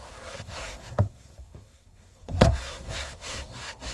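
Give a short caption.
Irregular rubbing and scuffing on the car's plastic interior, with scattered knocks.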